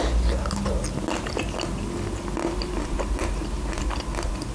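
Biting into and chewing a chocolate-coated Magnum ice cream bar, the chocolate shell cracking in a scattering of small sharp crunches.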